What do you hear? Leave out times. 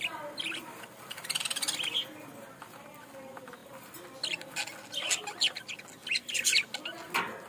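A group of budgerigars chattering, with many short, overlapping chirps and warbles.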